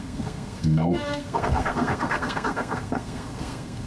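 A coin scraping the latex coating off a scratch-off lottery ticket in a run of quick, faint strokes. There is a short murmur of voice about a second in.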